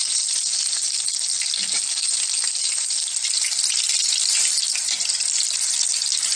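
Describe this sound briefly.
Besan-battered chicken pieces deep-frying in hot oil: a steady, crackling sizzle.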